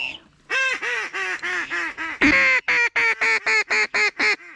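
Mallard duck call blown by a hunter: a fast run of about fourteen loud quacks, the pitch stepping down over the first few, with one longer, louder quack in the middle.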